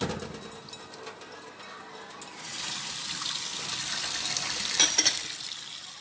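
Water from a kitchen tap running into a stainless-steel sink. The hiss grows louder about halfway through as the stream splashes into a strainer bowl held under it. A few sharp clicks near the end.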